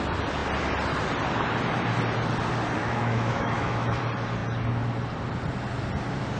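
Fowler traction engine, built up for high-speed road running, driving along the road: a steady rushing noise with a low, even hum underneath.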